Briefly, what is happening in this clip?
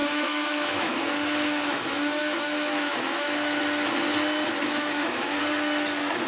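Countertop blender with a plastic jar blending a thick batter of rice, eggs and milk.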